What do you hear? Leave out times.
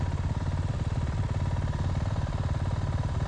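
Dirt bike engine running while the bike is ridden, the revs rising and falling a few times as the throttle is worked.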